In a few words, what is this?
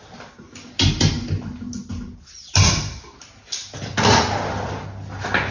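hand tools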